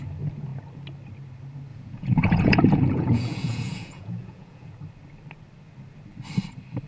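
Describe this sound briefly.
Scuba diver breathing through a regulator underwater.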